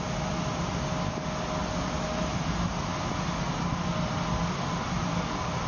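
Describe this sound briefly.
Steady hum and rumble of an electric commuter train standing at an underground platform, its onboard equipment running, with faint steady tones through it.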